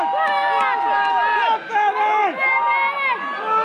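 Spectators shouting over one another, several voices at once. Some of them hold long, loud drawn-out yells through the first couple of seconds, followed by shorter calls.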